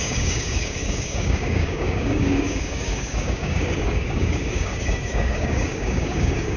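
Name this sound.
train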